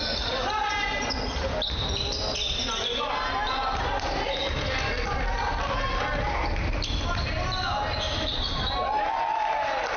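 Basketball being dribbled on a hardwood gym floor and sneakers squeaking during play, with players and spectators shouting, all echoing in a large gym.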